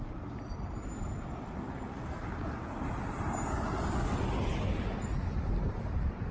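Street traffic noise with a steady low rumble; a vehicle passes, swelling and fading about three to five seconds in.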